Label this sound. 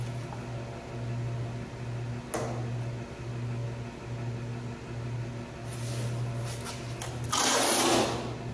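masking tape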